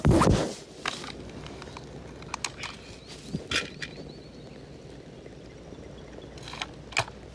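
Phone being handled against hand or clothing: a loud rubbing knock about half a second in, then scattered light clicks and taps.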